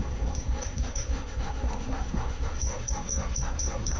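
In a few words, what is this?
steel wool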